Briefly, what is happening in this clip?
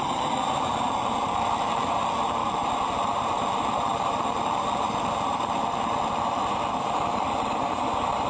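Homemade compressor-fed burner running on vegetable oil, firing steadily: a continuous rushing noise of the air-blown flame jet.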